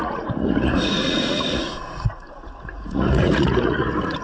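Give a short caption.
Scuba diver breathing through a regulator underwater: a short hiss on each inhale.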